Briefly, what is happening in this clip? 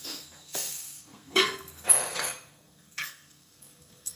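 Pressure cooker lid being worked open and lifted off: a quick string of metal clicks, knocks and scrapes.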